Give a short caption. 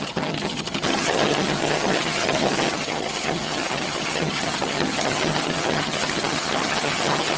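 Hail and heavy rain pelting a moving vehicle: dense sharp clicks of hailstones over low road rumble.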